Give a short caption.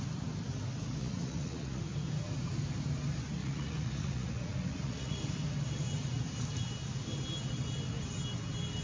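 Steady low background rumble.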